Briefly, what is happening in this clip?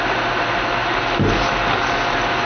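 Spicy sauce with glass noodles simmering in a frying pan on an induction cooktop: a steady bubbling hiss with a faint hum and a few light clicks.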